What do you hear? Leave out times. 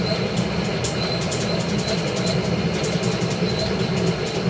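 1957 Blackstone 350 automatic washer spinning its stainless-steel tub, the motor and transmission running with a steady mechanical hum.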